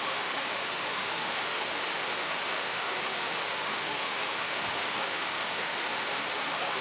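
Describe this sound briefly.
Waterfall of many thin streams falling from a mossy overhang and splashing into a pool, making a steady, even hiss of falling water.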